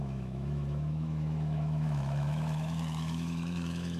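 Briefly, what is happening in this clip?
A car engine running loud at low revs, a deep steady drone that rises and dips slightly in pitch.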